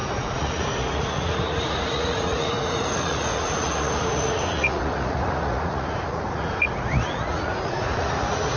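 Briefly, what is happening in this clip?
The brushless electric motor and propeller of an E-flite Air Tractor 1.5m RC plane whine steadily, the pitch wavering with throttle.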